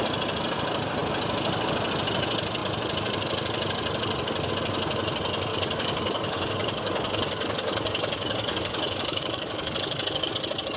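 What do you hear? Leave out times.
Diesel engines of two vintage British Rail locomotives, among them the Class 44 'Peak' D8 Penyghent, running steadily as they move with a rake of coaches.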